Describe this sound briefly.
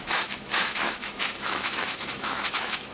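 Serrated bread knife sawing back and forth through a small crusty freshly baked bread roll, a run of short scratchy, crackling strokes as the blade cuts the crust.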